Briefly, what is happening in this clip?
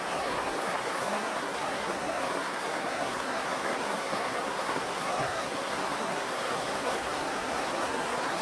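Shallow river flowing and splashing over rocks in a riffle, a steady, even rush of water.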